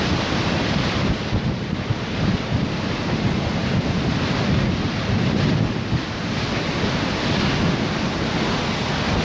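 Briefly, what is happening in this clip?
Wind buffeting the microphone over the rush of water along the bow of the Garinko icebreaker, the noise surging and easing in gusts. A low steady hum runs underneath.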